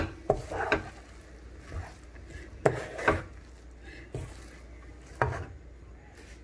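Wooden spatula stirring dry poha stuffing in a coated pan, with irregular scrapes and taps against the pan.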